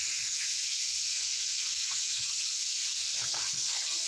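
Hot oil sizzling steadily in frying pans with koi fish and bitter gourd frying. Near the end, plastic grocery bags crinkle as a hand reaches in among them.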